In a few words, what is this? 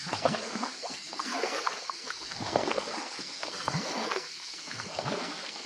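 kayak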